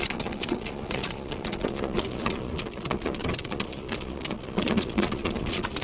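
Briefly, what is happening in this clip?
Hail and heavy rain pelting a car's roof and windshield, heard from inside the car as a dense, fast, unbroken patter of hard hits.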